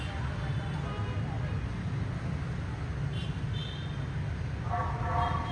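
Dense street traffic of motorbikes and cars, a steady low engine rumble throughout. Short high horn beeps sound about three and a half seconds in, and a louder horn sounds for about half a second near the end.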